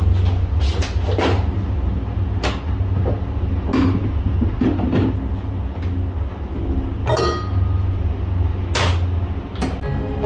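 Handling knocks and clicks at an espresso machine as the portafilter is fitted and a stainless steel pitcher is set under the spout. The loudest knock comes about three and a half seconds in, and a ringing metal clink comes about two-thirds of the way through, all over a low steady hum.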